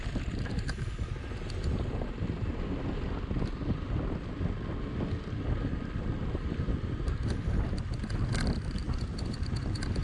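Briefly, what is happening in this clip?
Wind rushing over the microphone of a camera carried on a mountain bike at speed, with frequent clicks and knocks from the bike rattling over the trail.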